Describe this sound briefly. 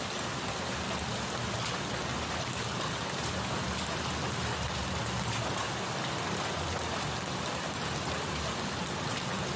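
Gentle rain ambience: a faint, steady hiss of rain with scattered drop ticks.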